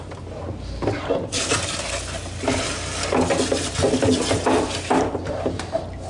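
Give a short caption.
Plastic suction tube adapters and tubing handled in a plastic bucket of cleaning solution: scattered light knocks and rattles, with some water splashing.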